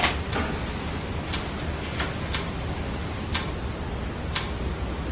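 A clock ticking slowly and evenly, one sharp tick each second, over near silence. A brief soft hiss comes just at the start.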